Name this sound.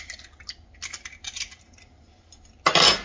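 egg cracking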